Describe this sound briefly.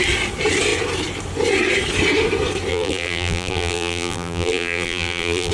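Wood fire burning under a large iron kadai.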